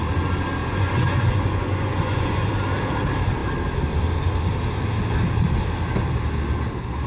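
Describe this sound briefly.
Diesel engine of an SDLG wheel loader running steadily as the machine moves about a dump truck.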